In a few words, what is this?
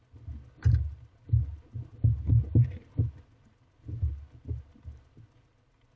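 barn owl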